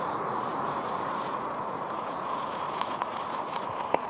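Elios FDF hand flare burning with a steady hiss. From about three seconds in there are a few sharp crackles, the loudest pop coming near the end.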